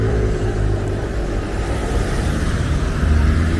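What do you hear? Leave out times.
A car engine running close by.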